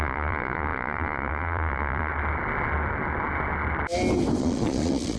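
Steady rushing wind noise with a low rumble on the Mini DV camera's own microphone. About three and a half seconds in it cuts abruptly to a clearer recording with a few short wavering whistles and a sharp crack at the very end.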